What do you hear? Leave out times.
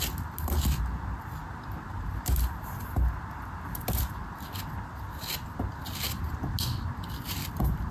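Snap-off craft knife blade slicing and scraping through moulded kinetic sand, a faint string of short, irregular cuts and crumbles.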